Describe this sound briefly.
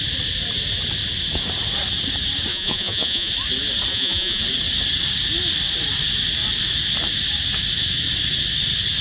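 A steady, high-pitched insect chorus drones without a break over a low background rumble.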